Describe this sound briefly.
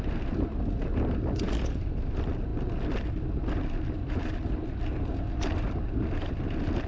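Wind rushing over a bike-mounted action camera's microphone while riding a fixed-gear bicycle, with tyres rolling on concrete paving and scattered sharp clicks.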